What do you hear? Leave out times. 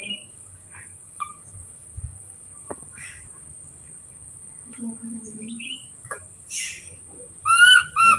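Loud chirping calls.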